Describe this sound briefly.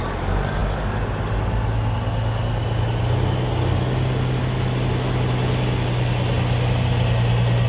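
Semi truck's diesel engine running steadily.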